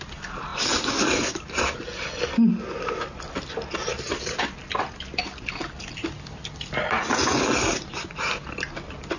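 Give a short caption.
Close-up wet chewing and slurping of spicy instant noodles, with several long slurps spread through, between many short wet mouth clicks and smacks.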